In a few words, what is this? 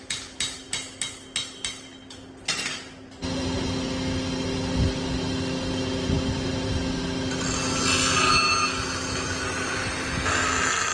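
hammer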